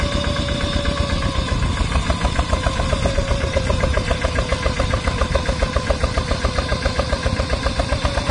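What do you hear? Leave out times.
Single-cylinder diesel engine of a two-wheel hand tractor fitted with a 'serigala' (wolf) aftermarket exhaust, running steadily with a rapid even exhaust beat while it puddles a flooded rice paddy.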